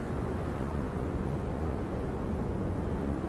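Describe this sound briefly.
Strong sandstorm wind blowing, a steady low rumble that does not let up.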